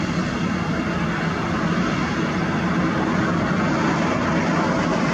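Twin-engine jet airliner's engines at takeoff thrust during the takeoff roll and rotation: a steady rumble with a faint whine, growing louder.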